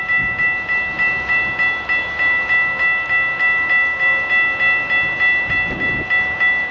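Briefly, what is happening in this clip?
Approaching passenger train sounding its multi-note diesel locomotive horn.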